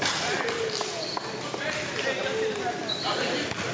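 Basketball bouncing on a hardwood gym floor, with sharp knocks and people's voices calling out and reacting around the court in a gym hall.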